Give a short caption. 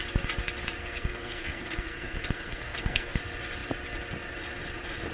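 Chopped onions frying in oil in an iron kadhai, a faint steady sizzle, with frequent light clicks and scrapes of a metal spatula against the pan as they are stirred.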